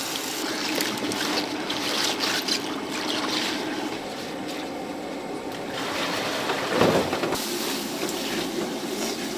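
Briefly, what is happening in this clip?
Kitchen work sounds: water running or being poured.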